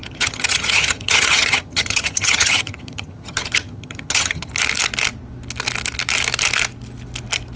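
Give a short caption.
Square-1 puzzle's plastic layers being turned and sliced rapidly during a speedsolve: bursts of fast clacking clicks with short pauses between them.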